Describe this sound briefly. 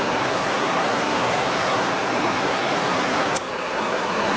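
The Genesee River rushing beneath the old subway bed: a loud, steady rush of flowing water.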